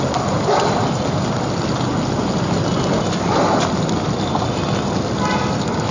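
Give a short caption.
Whole micro eels deep-frying in a wok of hot oil: a steady sizzle with a few louder pops and crackles.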